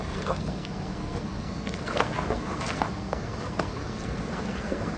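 Outdoor shoreline ambience: wind on the microphone and gentle water at a calm shallow beach, with a few faint short sounds scattered through it.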